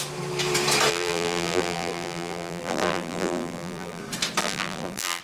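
A series of sharp knocks and clicks at uneven intervals, the loudest near the end. One about half a second in rings on briefly.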